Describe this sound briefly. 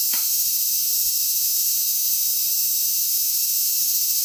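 A steady high insect chorus runs behind everything.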